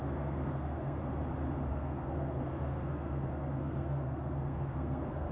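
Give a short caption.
Jet airliner cabin noise at a window seat beside the wing: the steady drone of the jet engines with a constant low hum and the rush of airflow.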